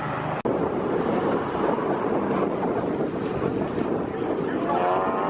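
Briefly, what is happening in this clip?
Big-turbo Volkswagen Golf R's four-cylinder engine accelerating hard through an autocross course, heard from a distance over heavy wind noise on the microphone.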